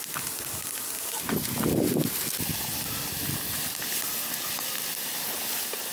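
Wood fire of sticks and branches crackling with many sharp pops over a steady hiss, with steaks sizzling on the grill grate above it. A brief low rumble comes about one and a half seconds in.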